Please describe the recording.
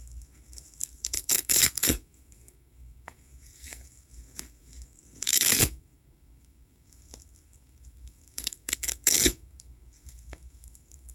Sound effects > Objects / House appliances
CLOTHRip-Samsung Galaxy Smartphone Velcro, Golf Glove Nicholas Judy TDC
A golf glove velco rip.